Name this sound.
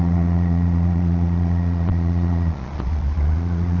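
machine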